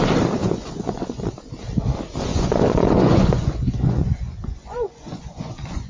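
Ski edges scraping and chattering on firm snow, with wind rumble on the microphone, louder for a second or so about halfway through. About four and a half seconds in comes a brief, high vocal cry.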